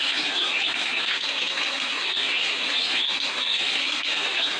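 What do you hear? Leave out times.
Steady rain falling on and around a wire birdcage: a continuous hiss that starts abruptly, dotted with many short, sharp high ticks and chirps, partly from the caged greater green leafbird.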